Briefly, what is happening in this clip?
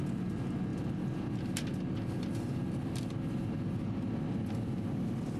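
Steady cabin drone inside an Airbus A350-900 airliner during climb-out: the Rolls-Royce Trent XWB engines and rushing air, low and unbroken, with a few faint clicks in the cabin.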